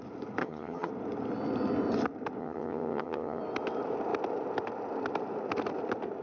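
Skateboard wheels rolling fast down a concrete sidewalk: a loud, steady rumble that builds as the board gathers speed. Sharp clacks come through it as the wheels cross the joints between the slabs. The rumble dies away near the end.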